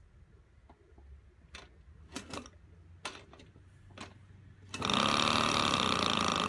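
Jawa Babetta moped's small two-stroke engine being pedal-started: a few clicks as the pedals are pushed, then about four and a half seconds in it catches and runs with a loud, high buzz. It makes an ugly noise that the owner traces to a loose, wrong shaft oil seal under the ignition that won't stay in place.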